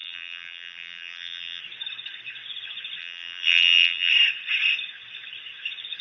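A steady chorus of high chirping calls, with a louder run of three chirping bursts about three to four and a half seconds in.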